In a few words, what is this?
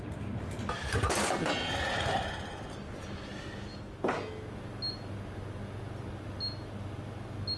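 machine hum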